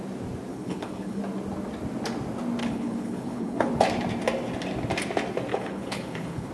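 Scattered light clicks and taps of hands working wires and plastic breaker modules in an MCB distribution board, the sharpest about three and a half seconds in, over a low steady hum.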